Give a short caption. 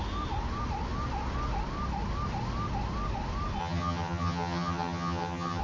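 Ambulance siren sounding a quick, repeating rising sweep without a break, over the low rumble of engines in stalled traffic.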